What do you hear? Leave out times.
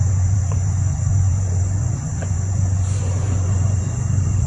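Crickets trilling steadily at a high pitch over a steady low hum, with a couple of faint light clicks.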